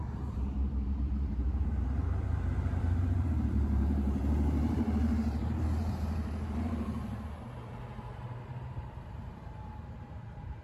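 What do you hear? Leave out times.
Street traffic.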